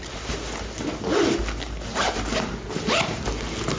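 Zipper on a fabric backpack being pulled in several short strokes while clothes are packed into it.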